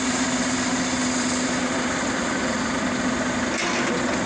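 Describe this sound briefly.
JCB 220 tracked excavator's diesel engine running steadily as the machine digs soil.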